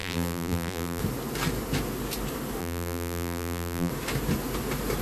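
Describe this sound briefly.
Honeybees humming steadily from an opened hive.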